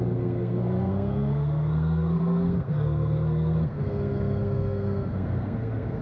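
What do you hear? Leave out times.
Yamaha XSR900's inline three-cylinder engine pulling hard several times, its note rising with each pull and dropping at each gear change.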